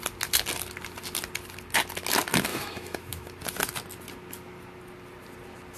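Foil wrapper of a Pokémon booster pack being torn open and crinkled as the cards are pulled out: dense crackling rustle, loudest two to four seconds in, stopping about four and a half seconds in.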